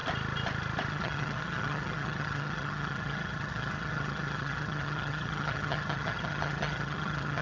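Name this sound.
motorcycle engine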